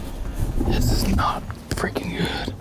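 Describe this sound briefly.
Hushed, whispered talk between a few people in a small enclosed hunting blind.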